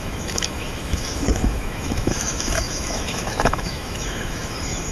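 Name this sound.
ambience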